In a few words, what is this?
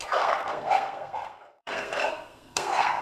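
spoon stirring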